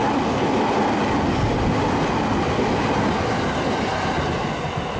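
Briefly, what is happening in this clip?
JR East 209-series electric test train (MUE-Train) running through the station at speed without stopping.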